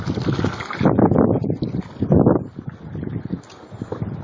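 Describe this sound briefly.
Wind gusting against the microphone in irregular rumbling bursts.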